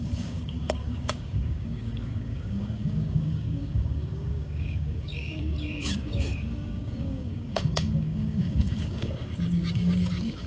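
Sounds of a pug dog, with a few sharp clicks, a pair about half a second in and another pair about seven and a half seconds in, and a brief high squeak about halfway through.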